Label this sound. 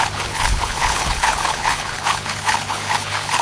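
charcoal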